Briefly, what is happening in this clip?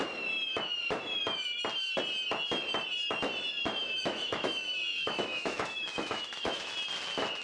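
Brothers 'Thunder King' multi-shot firework firing continuously.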